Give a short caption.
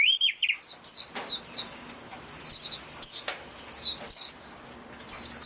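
Caged songbird singing: a fast, unbroken run of high chirps.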